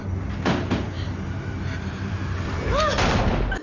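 Horror-film soundtrack: a low, steady, ominous drone with a sharp hit under a second in, then a louder gunshot about three seconds in, with a brief pitched cry over it. The sound cuts off suddenly just before the end.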